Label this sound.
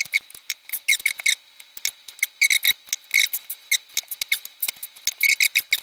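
clicks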